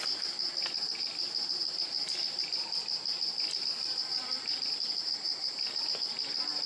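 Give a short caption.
Insect chorus trilling steadily at a high pitch, a fast even pulsing, with a few faint clicks.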